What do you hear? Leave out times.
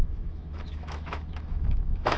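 Slatted wooden fan shutters knocking and clattering as they are handled and stacked into a pickup truck bed.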